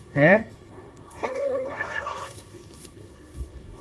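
A cat meowing: a short call about half a second in, then a longer drawn-out meow around two seconds in.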